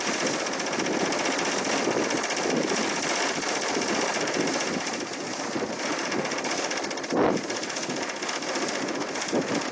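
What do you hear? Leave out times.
Steady drone of a ferry's engines and machinery heard from the deck, with several gusts of wind buffeting the microphone.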